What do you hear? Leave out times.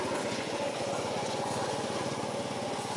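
A small engine running at low speed with an even, fast pulsing beat.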